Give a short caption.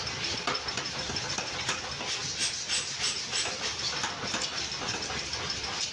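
Mechanical power hammer running, its ram striking red-hot steel on the die in rapid repeated blows as the steel is drop-forged.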